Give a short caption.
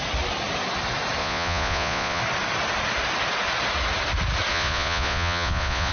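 Steady rush of water spilling over a concrete reservoir spillway, slowly growing louder.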